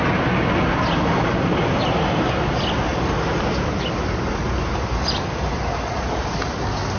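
Urban outdoor background: a steady low rumble of distant traffic, with short high bird chirps every second or so.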